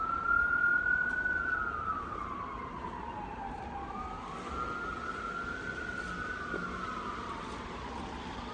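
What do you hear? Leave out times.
Emergency vehicle siren wailing.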